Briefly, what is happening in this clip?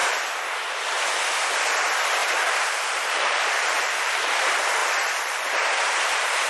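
Sea surf on a beach.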